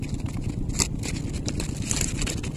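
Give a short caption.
Fishing net rustling and crackling as small fish are picked out of the mesh by hand.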